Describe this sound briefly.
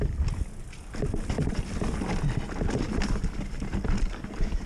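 Oggi Cattura Pro mountain bike rattling over rough dirt singletrack: tyres rumbling on the ground with frequent sharp knocks and clatter from the bike as it hits roots and bumps, heard from a camera on the rider.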